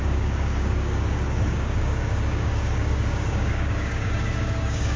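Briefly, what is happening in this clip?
Volvo A30C articulated hauler's diesel engine running steadily at idle.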